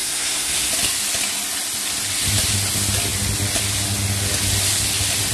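Star fruit and tomato pieces sizzling in hot mustard oil in a steel kadai as they are stirred with a metal spatula. A low steady hum comes in about halfway.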